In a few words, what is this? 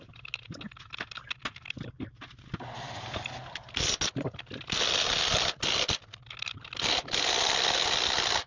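power wrench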